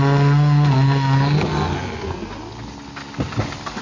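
A chainsaw runs steadily, then slows and drops away about one and a half seconds in. A few sharp cracks and thuds follow near the end as the cut tree comes down.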